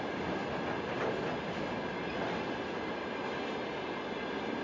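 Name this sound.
freight train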